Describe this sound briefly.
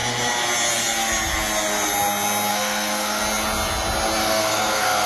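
Power tool running with a steady motor whine and a harsh rasping cutting noise.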